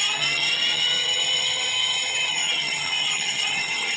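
Fire alarm siren wailing slowly down and up in pitch, sounding together with the fire alarm bell, set off by the solenoid valve opening on a pre-action sprinkler system.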